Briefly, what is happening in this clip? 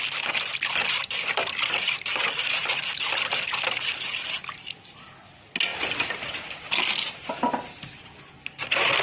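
A wooden stick stirring water in a plastic tray, sloshing it and knocking and scraping against the tray, to dissolve Flagyl (metronidazole) in pigeons' drinking water.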